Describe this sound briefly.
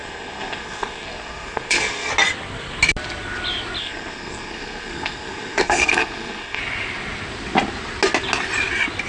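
Metal tongs, a steel plate and an aluminium cooking pot clinking as boiled green beans are lifted from the pot onto the plate: a handful of separate sharp clinks.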